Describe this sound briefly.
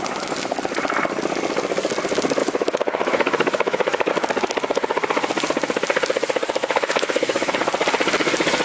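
Firefighting helicopter flying with a water bucket slung beneath it: a steady rapid rotor chop.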